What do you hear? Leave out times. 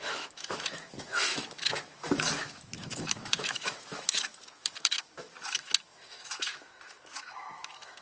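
A person's breathy, panting laughter in irregular bursts, an imitation of a bonobo's play laugh, mixed with rustling handling noise.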